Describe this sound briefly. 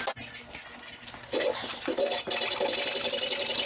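Cordless drill running in short bursts as it bores into a square steel tube, with a whine that falls away as it stops. Sharp knocks and taps on the steel and wood fill the gaps between runs.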